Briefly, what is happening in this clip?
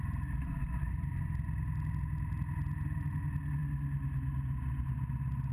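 Vehicle engine running steadily under way, with road and wind noise, picked up by a camera mounted on the vehicle.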